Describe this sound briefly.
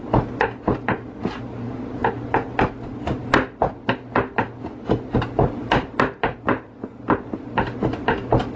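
Large kitchen knife chopping toasted chicken on a wooden cutting board.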